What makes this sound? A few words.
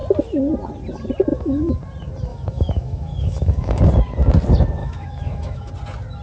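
pigeon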